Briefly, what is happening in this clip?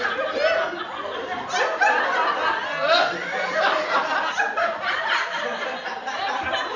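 A crowd laughing and chattering, many voices at once.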